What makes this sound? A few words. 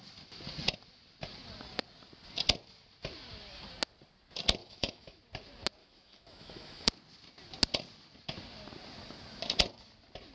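fireworks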